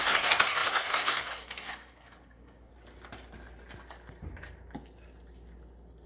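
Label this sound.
cocktail shaker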